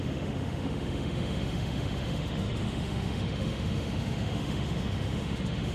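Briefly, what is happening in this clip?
Steady drone of aircraft engines heard from inside the aircraft in flight.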